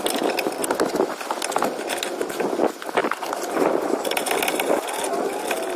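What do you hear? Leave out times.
Socket ratchet clicking in runs as the 15 mm caliper mounting bracket bolts are turned out, with scattered metal-on-metal clinks.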